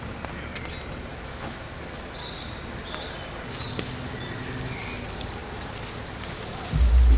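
Wood fire crackling with scattered sharp pops and ticks beneath whole lambs roasting on spits. A loud low rumble comes in near the end.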